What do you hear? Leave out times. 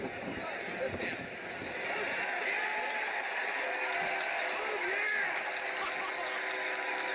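Stadium crowd at a college football game: a steady din of many voices talking and shouting.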